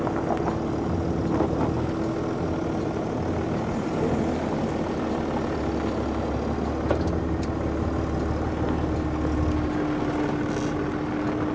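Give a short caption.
Mercedes-Benz G-Class crawling slowly over gravel moguls, its engine running at a steady low speed with a constant hum, tyres crunching on gravel, and a few sharp knocks from the wheels and suspension as they articulate.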